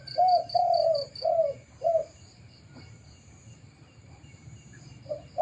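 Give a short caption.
Spotted dove cooing its 'kuk' call.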